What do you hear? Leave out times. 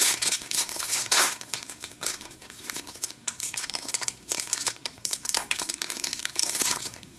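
Foil wrapper of a hockey card pack crinkling as it is torn open and the cards are slid out.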